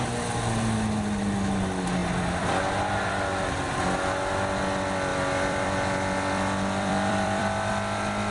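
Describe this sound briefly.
Caterham Seven race car's four-cylinder engine heard from the cockpit, pulling hard through the gears.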